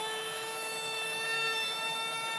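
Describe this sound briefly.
Trim router and shop vacuum running steadily.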